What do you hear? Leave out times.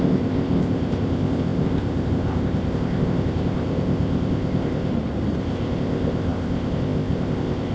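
Airbus A320-200 in climb-out after takeoff, heard from inside the passenger cabin: engines at climb power and the rush of air over the fuselage make a steady, low-pitched cabin noise that does not change.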